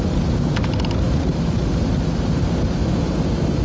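Steady road and engine rumble of a car driving through the Gotthard road tunnel, heard from inside the cabin. About half a second in there is a brief run of rapid clicks.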